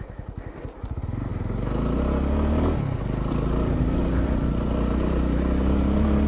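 Motorcycle engine ticking over with an even low pulse, then pulling away about a second in and running steadily under load, its note rising slowly towards the end.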